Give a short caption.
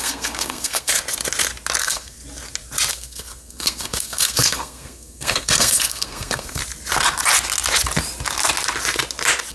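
Paper banknotes rustling and crinkling as a stack of cash is squared up and slid into a paper envelope, with irregular crisp rustles and light taps throughout.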